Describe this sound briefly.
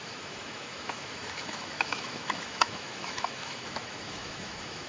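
Wooden spoon and hands working egg and shredded vegetables in a small steel mug.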